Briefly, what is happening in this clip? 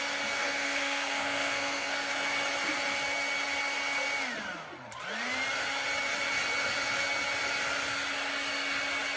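An electric motor appliance runs steadily with a hum and a hiss.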